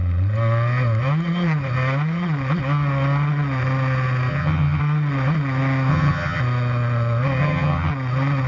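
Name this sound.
dirt bike engine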